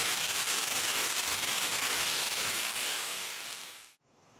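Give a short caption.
Waterfall pouring onto rock, a steady loud rushing hiss.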